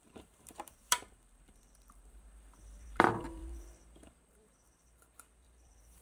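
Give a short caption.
Scattered clicks, knocks and clatter of hands handling a small plastic appliance housing and its parts.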